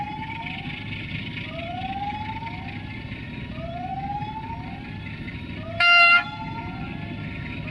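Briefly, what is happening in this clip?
060-DA (LDE2100) Sulzer diesel-electric locomotive approaching under power with its freight train.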